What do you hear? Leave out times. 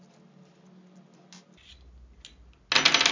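A soldering iron, its loose metal tip and a screwdriver handled on a wooden tabletop: scattered light clicks and knocks.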